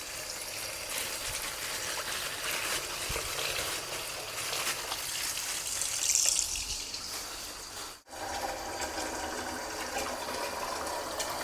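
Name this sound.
water tap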